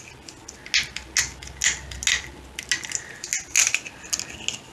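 Crinkling clear plastic packaging and tape being picked at by fingers: a run of short, sharp crackles about every half second.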